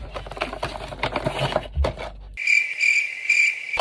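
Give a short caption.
Cardboard box and packaging being opened by hand.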